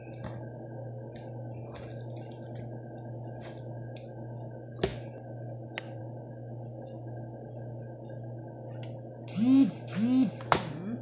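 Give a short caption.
Eating sounds: a metal fork clicking and scraping in a plastic takeaway tray of salad, and chewing, over a steady low hum.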